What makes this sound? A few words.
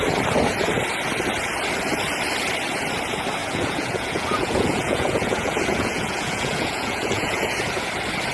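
surf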